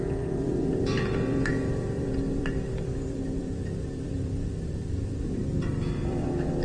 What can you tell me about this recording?
Soundscapes > Nature
Text-AeoBert-Pad-pings-11
Here are a few edits from a long recording (12 hour) of storm Bert November 2024 here in central Scotland. The sounds are both the wind swelling on the harp in addition to the rain hitting the strings of my DIY electric aeolian harp. THis is a selection of short edits that reflect the more interesting audio moments captured.
aeolian, swells, storm, moody